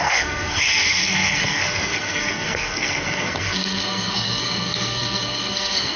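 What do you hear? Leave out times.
Cooking in a wok on a stovetop: scattered knocks and scrapes of a spatula and a steel lid against the pan, over a steady hum with faint high steady tones.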